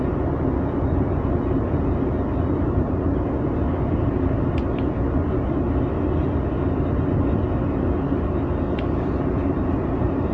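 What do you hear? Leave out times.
Mercedes-Benz Actros 2040 truck's diesel engine idling steadily in neutral, heard from inside the cab.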